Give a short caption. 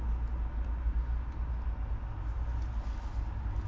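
Steady low rumble of a car's idling engine, heard inside the cabin.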